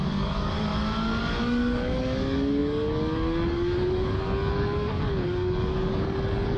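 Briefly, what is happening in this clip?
Suzuki GSX-R1000 K6's inline-four engine at speed on a race track, heard from on board under heavy wind rush.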